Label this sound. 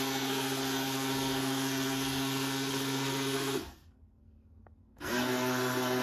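blender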